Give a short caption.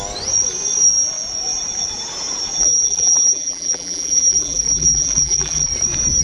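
RC rock crawler's electric motor and gear drivetrain whining as it crawls up a steep rock face.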